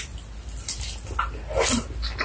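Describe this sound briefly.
Close-up chewing of a bite of braised pork belly: wet, irregular smacking and squishing mouth sounds.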